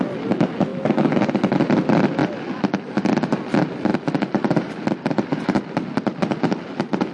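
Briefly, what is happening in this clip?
Fireworks display.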